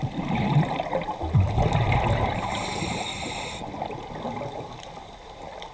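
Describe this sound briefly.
Scuba diver breathing through a regulator underwater: bursts of exhaled bubbles gurgling and rumbling.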